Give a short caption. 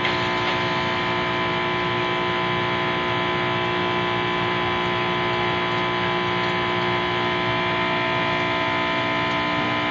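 Electric water pump running with a steady, pitched hum, switched on to spray a watering solution.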